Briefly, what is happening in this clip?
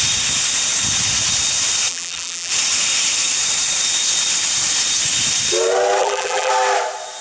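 Steam locomotive JA1271, an NZR JA class 4-8-2, working a train uphill with steady steam exhaust, hiss and rail noise.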